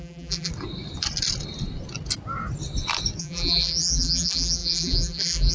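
A bird chirping faintly in a quick run of high, wavy notes that starts a little past halfway, over a few light clicks and knocks.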